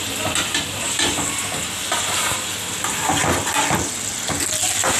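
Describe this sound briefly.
Garlic-ginger and green chilli paste sizzling as it fries in hot oil in a metal karahi, with a perforated metal skimmer scraping and knocking against the pan as it is stirred.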